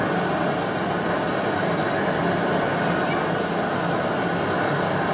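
Propane deep fryer running with battered bowfin pieces frying in the oil: a steady loud hiss of sizzling oil and burner over a low hum.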